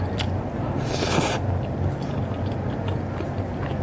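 Noodles slurped in with a short hissing rush about a second in, followed by soft chewing and small mouth clicks, over a low steady hum.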